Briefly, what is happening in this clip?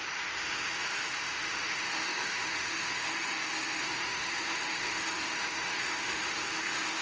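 Motor-driven rotary cutter on a rose engine lathe spinning and cutting into the workpiece.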